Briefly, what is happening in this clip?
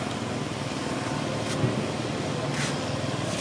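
Steady low drone of motor-traffic noise.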